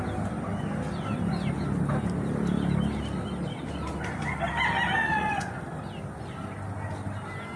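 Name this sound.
rooster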